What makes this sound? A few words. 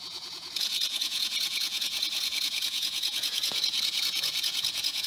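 servo motor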